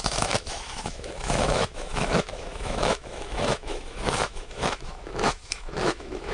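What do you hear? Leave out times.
Powdery shaved ice being bitten and chewed close to the microphone: a continuous run of crisp crunches.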